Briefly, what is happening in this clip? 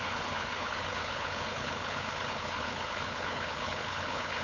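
Pierce fire engine's diesel engine idling steadily, a constant low hum under an even, unchanging wash of noise.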